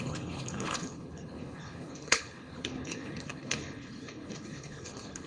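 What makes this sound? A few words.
pouring liquid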